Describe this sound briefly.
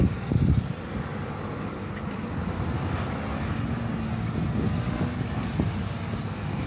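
BMW G 310 GS motorcycles, 313 cc single-cylinder engines, running laps around a track, the engine sound swelling as bikes come past. A few low thumps hit the microphone.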